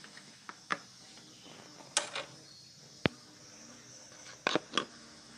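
Hand handling under the bonnet: a handful of short, sharp clicks and knocks of plastic and metal at uneven intervals, as the oil filler cap on the engine's valve cover is taken off and a funnel is set in the filler hole.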